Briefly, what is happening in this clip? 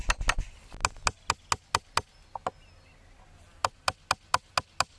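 Claw hammer driving nails into the light wooden boards of a small stool frame: a run of rapid, loud blows.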